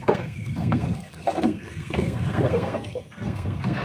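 Small fishing boat at sea: a steady low rumble of the boat on the water.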